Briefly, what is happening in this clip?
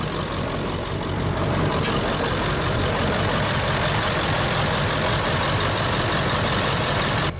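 Ford F-350's 7.3 Powerstroke turbo-diesel V8 idling steadily.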